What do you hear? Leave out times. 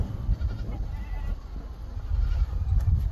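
Goats bleating faintly over a steady low rumble of wind.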